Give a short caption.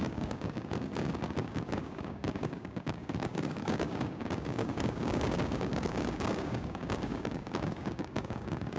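Fireworks display: many aerial shells bursting in rapid, unbroken succession, the booms and crackles overlapping into one continuous barrage.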